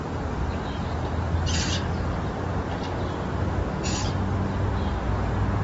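Aerosol can of gold spray paint hissing in two short bursts, about one and a half seconds in and again about three and a half seconds in, over a low steady hum.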